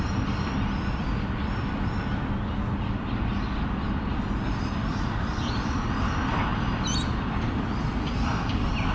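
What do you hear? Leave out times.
Small birds chirping and calling now and then over a steady low rumble of city traffic.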